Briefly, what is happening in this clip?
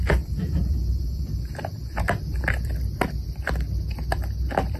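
Pit bull terrier puppy gnawing a hard chew treat held in a hand.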